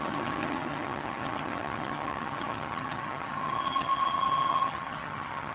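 Miniature ride-on passenger train running on its narrow-gauge track, a steady rumble of wheels on rails that eases slightly as it moves away. About three and a half seconds in, a steady high tone sounds for just over a second.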